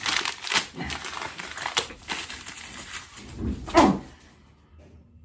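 A sheet of paper crumpled and scrunched up by hand, with a dense run of crackling and rustling. About four seconds in there is a short falling grunt, and then it goes quiet.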